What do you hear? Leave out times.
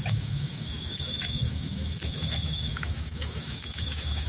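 Steady high-pitched insect chorus, cricket-like, with a low rumble underneath and a few sharp clicks scattered through.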